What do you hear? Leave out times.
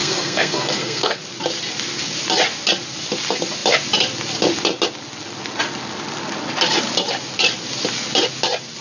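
Fried rice with egg, beef and vegetables sizzling in a large wok while a metal spatula stirs and tosses it, clacking and scraping against the wok many times.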